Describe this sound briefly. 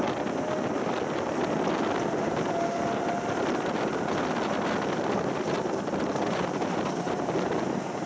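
Tram running on its rails: a steady rumble of wheels on track.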